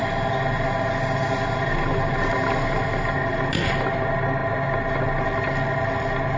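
Tank engine running steadily, heard close from a camera mounted on the tank's hull. About three and a half seconds in, one sharp crack cuts across it.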